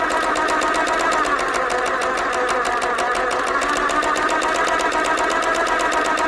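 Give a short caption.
Sewing machine running continuously, its needle stitching in a very fast, even rattle; its pitch sags briefly and picks up again a few times as the speed varies.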